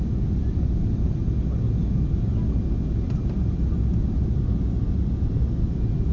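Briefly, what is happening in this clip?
Steady low rumble of jet airliner cabin noise, engines and rushing air heard from a window seat, as the plane descends.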